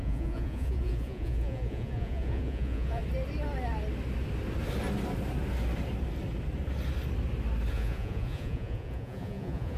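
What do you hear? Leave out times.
Engine and road noise heard from inside a moving car: a steady low rumble with scattered knocks and bumps.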